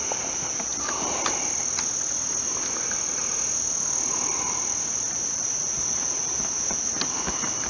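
Night-time insect chorus, crickets trilling in one steady high-pitched drone. A few faint clicks and rustles come near the end.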